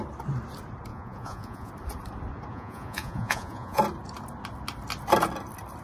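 A few light metallic clicks and knocks, spread out a second or more apart, as a cut-out piece of rusty sheet steel from a van's sill is handled and pulled free.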